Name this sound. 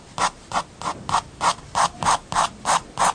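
pen on paper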